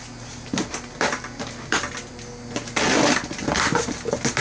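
Scissors cutting plastic packing straps and tape on a cardboard box: a few sharp snaps and clicks, then from about three seconds in a denser stretch of cardboard rustling and scraping.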